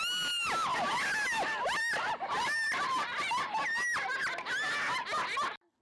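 A boy screaming in fright, a run of loud, high-pitched shrieks, as a lizard jumps onto him. The screaming stops abruptly about five and a half seconds in.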